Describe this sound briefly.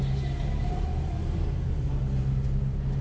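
Steady low drone of a motor vehicle driving: engine hum and road noise.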